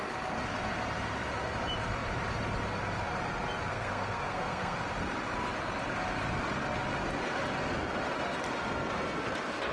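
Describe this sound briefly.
Heavy farm machinery running steadily: tractor diesel engines and a crane-fed wood chipper working together in a dense, continuous rumble.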